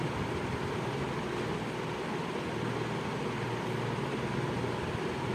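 Mutton curry gravy boiling in an open aluminium pressure cooker, bubbling with a steady hiss.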